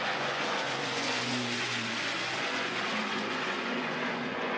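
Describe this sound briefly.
Avro Lancaster's four Rolls-Royce Merlin piston engines and propellers running loud as the bomber passes low overhead.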